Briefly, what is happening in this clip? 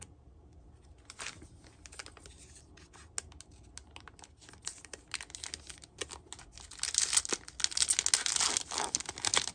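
A foil Pokémon booster pack wrapper being crinkled and torn open by hand.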